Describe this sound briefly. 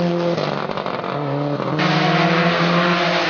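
Rally car engines at high revs through corners.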